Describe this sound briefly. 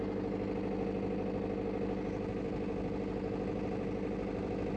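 Vehicle engine running steadily at a constant low speed, a drone holding one even pitch.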